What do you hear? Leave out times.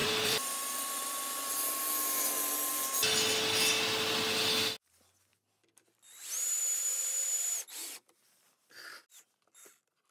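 A homemade table saw's motor starts up.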